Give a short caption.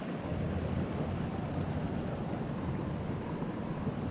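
Rushing white water of a rocky mountain stream cascading over boulders.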